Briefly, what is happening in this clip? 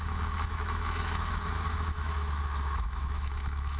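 Racing kart engine running at speed around a circuit, its note shifting down and back up a couple of times.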